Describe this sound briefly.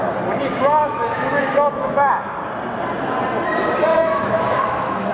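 Overlapping, indistinct voices of spectators and coaches calling out, echoing in a large gymnasium.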